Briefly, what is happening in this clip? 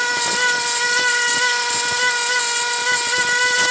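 Bench-mounted wire wheel running with a steady, unchanging whine while a steel plate is held against it, the wires scratching and hissing on the metal as they brush off leftover zinc from acid-stripped galvanizing.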